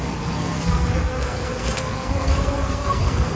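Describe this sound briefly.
Honeybees buzzing steadily as they fly in and out of a hive's entrance hole, a slightly wavering hum with several brief louder rushes.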